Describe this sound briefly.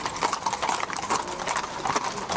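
Horse hooves clip-clopping on a hard surface, a continuous run of hoof strikes.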